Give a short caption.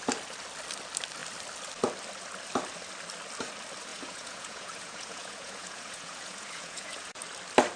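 Hands working a sticky walnut and herb filling into raw lamb and rolling the meat.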